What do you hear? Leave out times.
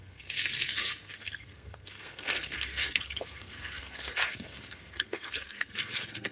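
Leaves and stems of dense berry bushes rustling and brushing in short, irregular bursts.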